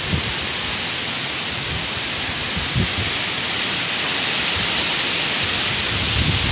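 Typhoon wind rushing through coconut palms and trees as a steady hiss, growing a little louder toward the end, with gusts buffeting the microphone a few times.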